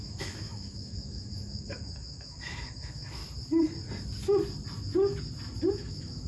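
Crickets chirping in a steady, pulsing high trill. In the second half come four short low hums, evenly spaced about two-thirds of a second apart.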